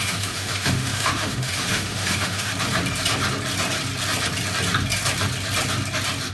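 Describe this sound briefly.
A home-built magnet-assisted engine rig runs.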